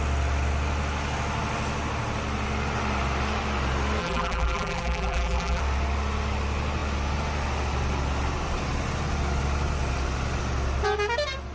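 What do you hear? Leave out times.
Truck engine running steadily, a low drone with a constant pitch.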